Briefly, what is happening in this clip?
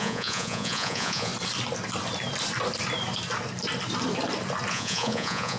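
A litter of 4-week-old golden retriever puppies lapping milky gruel from stainless steel feeding pans: many small tongues at once, making a continuous, irregular wet clicking and slurping, with a few louder knocks.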